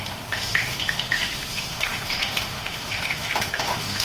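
Oil sizzling steadily around cornflour-battered potato patties shallow-frying in a pan, with many small crackling pops.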